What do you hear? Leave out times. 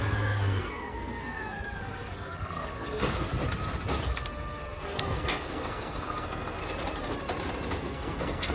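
Automated side-loader garbage trucks working curbside carts.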